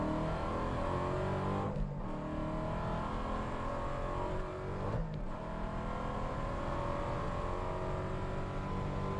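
Hennessey HPE850-tuned Dodge Challenger Hellcat's supercharged 6.2-litre Hemi V8 at full throttle, heard from inside the cabin. The engine pitch climbs steadily, with two brief dips for upshifts about two and five seconds in, then keeps climbing.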